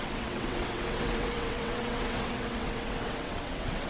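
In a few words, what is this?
waterfall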